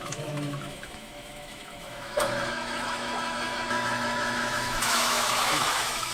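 A stainless-steel rice-washing machine with a stirring paddle hums steadily as it churns soaked rice in water. About four and a half seconds in, a loud rush of water and wet rice gushes out of its outlet pipe into a plastic colander.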